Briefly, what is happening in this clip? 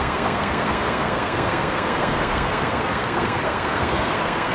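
Mountain stream water rushing over rocks, a loud, steady, even rush.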